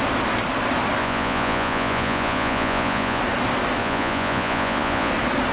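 Steady background machinery drone: a constant low hum under an even hiss, unchanging throughout, with no distinct knocks or strikes.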